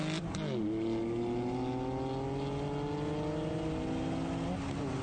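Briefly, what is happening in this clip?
Car engine under full throttle, heard from inside the cabin: its pitch climbs through the gears.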